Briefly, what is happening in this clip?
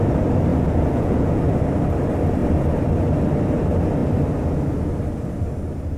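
Cabin noise of an Embraer ERJ-135 regional jet on its landing rollout: a loud roar of the rear-mounted turbofans and the rolling wheels.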